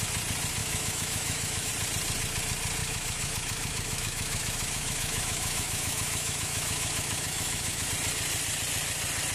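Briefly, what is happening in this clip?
Four-cylinder car engine idling, rough and loud, with a steady hiss.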